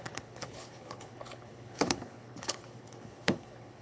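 Gas airsoft pistol fitted with a silencer firing: two sharp pops about a second and a half apart, with a few light clicks of handling between.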